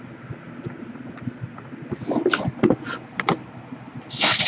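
Computer mouse and keyboard being worked: a handful of sharp clicks and taps between about two and three and a half seconds in, then a short noisy rustle near the end.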